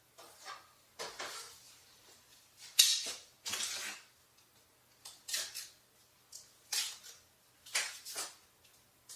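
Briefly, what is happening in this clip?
Cardboard and plastic packaging being handled: an irregular run of short rustles, scrapes and knocks as a turntable mat is slid out of its cardboard sleeve and the box is worked through.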